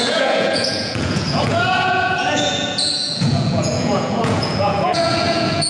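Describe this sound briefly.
Basketball game in a gym: a ball repeatedly dribbled and bouncing on the hardwood floor, mixed with players' indistinct shouts and calls, all echoing in the large hall.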